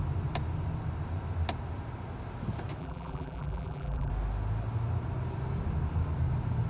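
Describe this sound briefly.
Road noise inside a car cabin: a steady low rumble of engine and tyres while driving slowly through town.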